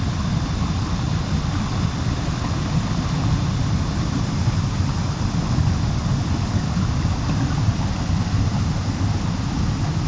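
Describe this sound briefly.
Steady low rumbling rush of a river and waterfall, even and unbroken.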